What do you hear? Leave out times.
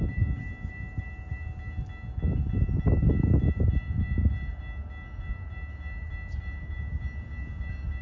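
Freight train approaching and passing.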